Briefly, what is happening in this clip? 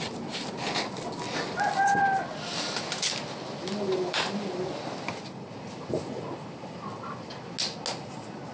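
Chickens clucking and squawking now and then, among scattered sharp clicks and knocks.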